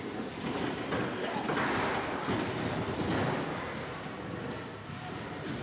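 Antweight combat robots driving and scraping across a plywood arena floor, a rumbling clatter of small wheels and metal shells on wood. It is loudest from about one to three seconds in, with a few sharp knocks.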